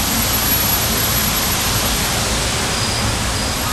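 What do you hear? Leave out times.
Steady rushing noise with a low rumble underneath, unchanging throughout, with no distinct events.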